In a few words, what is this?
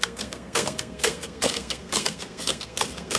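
slime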